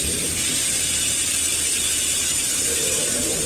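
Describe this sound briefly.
Automatic tunnel car wash heard from inside the car's cabin: water spraying and hissing against the glass and body over a steady low rumble of the wash machinery. The spray comes in two long spells.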